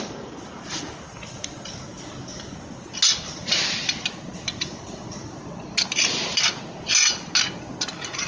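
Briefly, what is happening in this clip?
Hand tools and metal parts clinking and clattering in irregular sharp knocks.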